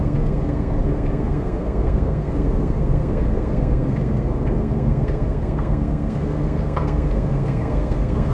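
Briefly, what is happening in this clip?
Jeep Wrangler Unlimited (JK) driving slowly along a dirt track, heard from inside the cabin: a steady low engine and tyre rumble, with occasional clicks and knocks from the rough ground.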